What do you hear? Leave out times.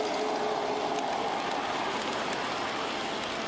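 G scale model freight train of tank cars rolling past on the track, a steady running noise of wheels on rail.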